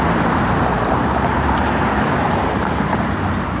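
Steady road traffic noise from a busy multi-lane street, cars going by with a continuous hum of tyres and engines.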